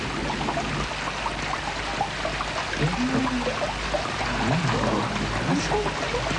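Steady splashing of water falling in a stone fountain, with a few faint voices in the background.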